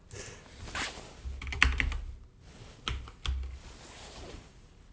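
Computer keyboard being typed on: a few scattered keystrokes and short bursts of quiet key clicks.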